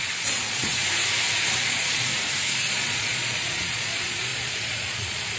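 Steady faint hiss of room noise, with a couple of faint soft ticks.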